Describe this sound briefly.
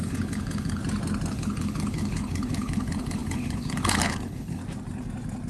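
Truck engine running with a steady deep rumble.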